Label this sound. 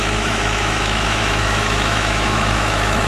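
tractor engine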